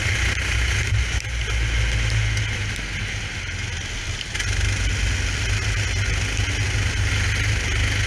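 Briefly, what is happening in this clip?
Racing kart engine running at speed, heard from a camera mounted on the kart, with a heavy low rumble underneath and small dips in level as the driver lifts and accelerates again.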